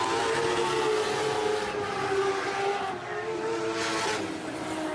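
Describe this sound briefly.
Engines of several small dirt-track race cars running at racing speed, their pitch rising and falling as they go through the turns and down the straights.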